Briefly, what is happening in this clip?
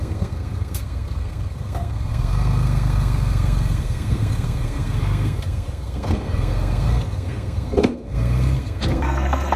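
Heavy diesel engine of earthmoving machinery running, its pitch rising and falling as it works under load.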